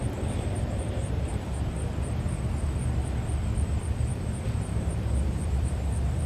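Steady low outdoor rumble with a faint even hiss above it, and no distinct animal sounds.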